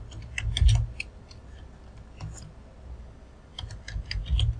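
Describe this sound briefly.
Computer keyboard typing: faint keystroke clicks in short bursts.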